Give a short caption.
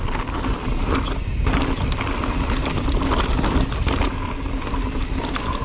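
Mountain bike descending a rocky dirt trail: a steady rush of tyre and trail noise with constant rattling and clatter from the bike over rocks and roots, and wind on the microphone.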